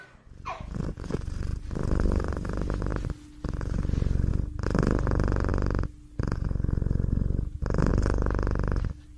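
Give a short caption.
Domestic cat purring close up.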